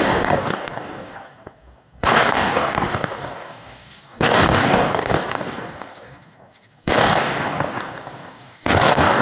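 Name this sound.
fireworks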